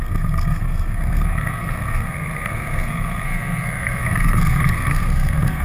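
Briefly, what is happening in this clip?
Steady rumble of a vehicle driving at road speed, engine and wind buffeting the exterior-mounted camera's microphone together, with a fluctuating low roar throughout.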